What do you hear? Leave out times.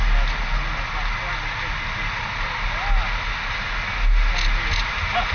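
Outdoor ambience: wind gusting on the microphone in low rumbles, over faint steady traffic noise from a nearby road.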